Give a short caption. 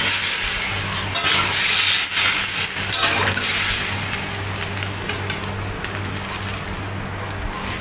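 Hot steel wok sizzling and hissing as water hits the fried meat and spice paste. A metal ladle stirs and clinks against the wok several times.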